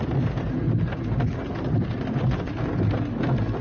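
Heavy downpour and running floodwater: a steady hiss of rain with many crackling drops and soft low rumbles underneath.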